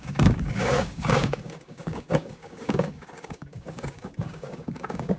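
Folded paper slips rustling and shuffling as a hand stirs through them in a clear plastic bin. The handling is loudest in the first second and a half, then turns to softer, scattered rustling.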